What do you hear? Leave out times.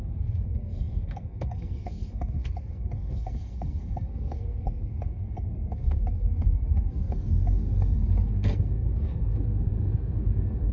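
Steady low rumble of a car driving: road and engine noise.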